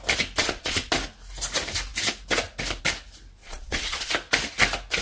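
A deck of cartomancy cards being shuffled by hand: quick, uneven clicks of cards slipping against each other, with brief pauses.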